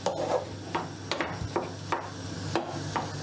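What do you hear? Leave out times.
Wooden spatula mashing and stirring boiled potatoes in a non-stick frying pan with a little hot oil.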